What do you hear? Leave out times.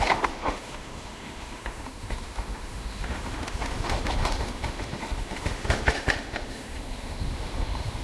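Mountain bike running fast down a hardpacked dirt trail.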